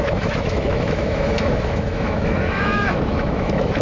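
Loud, steady wind buffeting an action camera's microphone on a road bike at sprint speed, around 35 mph. A brief higher-pitched sound cuts through about three seconds in.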